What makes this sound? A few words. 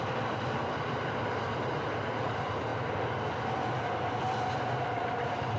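train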